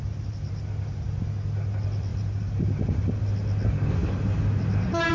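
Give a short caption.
Kominato Railway KiHa 200-series diesel railcar approaching.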